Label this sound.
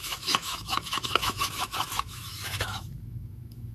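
spoon stirring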